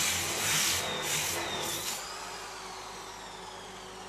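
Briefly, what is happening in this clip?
Handheld electric grinder with a round abrasive pad grinding a sintered stone countertop.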